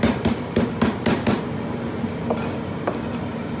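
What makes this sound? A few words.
cleaver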